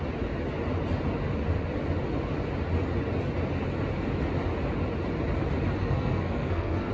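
R160 subway car running at speed, heard from inside the car: steady noise of the wheels on the rails and the car's running gear.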